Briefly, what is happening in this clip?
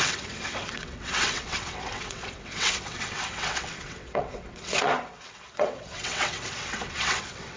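Soft yeast dough being pressed and patted in a bowl by a plastic-covered hand.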